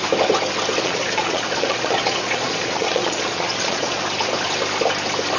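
Aquarium water trickling and bubbling steadily, with many small irregular plops.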